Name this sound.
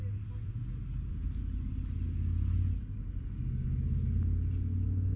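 vehicle engine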